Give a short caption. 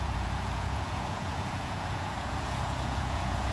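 Steady outdoor rumble and hiss, with wind buffeting the microphone in a fluttering low rumble over the steady noise of road traffic.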